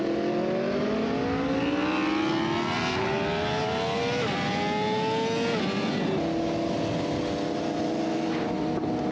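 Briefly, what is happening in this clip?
BMW S1000RR inline-four engine pulling hard under acceleration.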